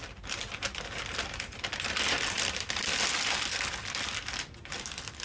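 Plastic crinkling and rustling as hands rummage through a zip-top bag of small plastic diamond-drill packets, loudest in the middle.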